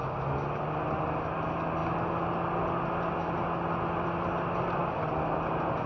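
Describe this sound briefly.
Inside the cabin of a 1992 BMW 320 (E36) driving on a snowy road: its 2.0-litre inline-six runs steadily under the tyre and road noise.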